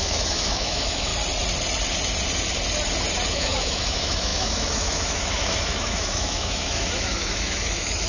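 Steady low rumble of an idling diesel locomotive amid railway platform ambience, with voices.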